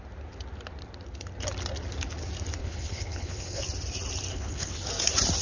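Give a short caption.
Rain pattering, with wind rumbling on the microphone.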